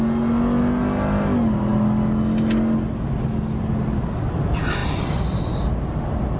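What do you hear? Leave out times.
Ram 1500 TRX's supercharged 6.2-litre Hemi V8 accelerating hard, heard from inside the cab, with supercharger whine.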